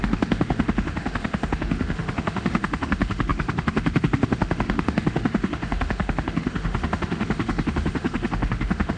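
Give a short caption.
Helicopter in flight, heard from inside the cabin: a steady, rapid rotor chop over engine noise.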